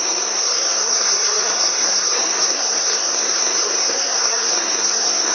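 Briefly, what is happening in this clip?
Handheld gas-cartridge blowtorch burning with a steady high hiss as its flame heats a copper pipe joint for silver brazing.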